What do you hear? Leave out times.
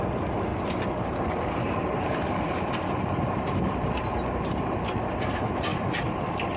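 Fishing boat's engine running steadily, a constant drone.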